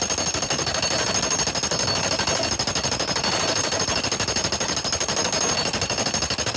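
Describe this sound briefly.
A jackhammer mounted in a custom-built wooden pounding rig hammering continuously on a black ash log in rapid, even blows. The pounding crushes the wood between the annual growth rings so the rings separate into basketry splints.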